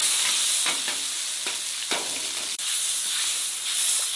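A large wok of boiling, spicy broth hisses and bubbles as bean sprouts and greens are blanched in it. A metal ladle stirs and clinks against the wok several times.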